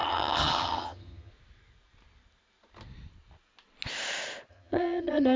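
A person sighing and breathing close to the microphone, with a sharp click about three and a half seconds in and a short voiced hum that falls in pitch near the end.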